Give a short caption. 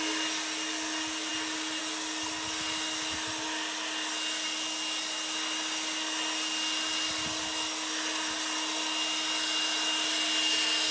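Ego LB7654 battery leaf blower running: a steady rush of air with a constant fan whine.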